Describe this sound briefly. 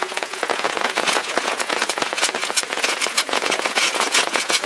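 Rain falling: many irregular, sharp drops pattering.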